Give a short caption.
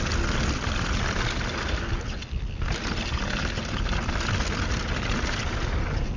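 Mountain bike descending a dry dirt trail at speed: tyres rumbling and the bike rattling, with wind buffeting the camera's microphone. A few brief lulls where the noise drops for a moment.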